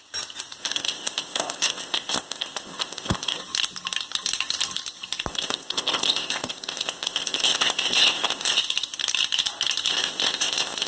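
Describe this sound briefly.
Mustard and cumin seeds spluttering in hot oil in a kadai.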